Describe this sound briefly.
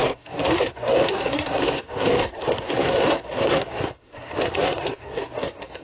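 Home sewing machine with a zipper foot stitching, in stretches.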